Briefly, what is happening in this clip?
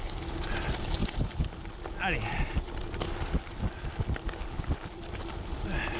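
Gravel bike's 42 mm Teravail tyres rolling over a loose gravel track: a continuous crunching rumble mixed with wind noise on the microphone, with a steady hum underneath.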